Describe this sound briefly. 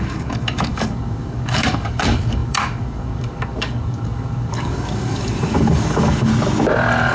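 Single-serve pod coffee maker brewing: a few sharp clicks.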